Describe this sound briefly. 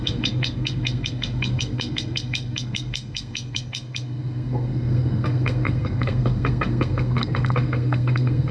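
Ultrasonic test rig running, with a glass bottle in water driven by a transducer.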